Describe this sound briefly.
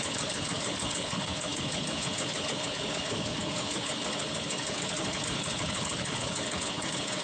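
Standing freight locomotive's machinery running steadily.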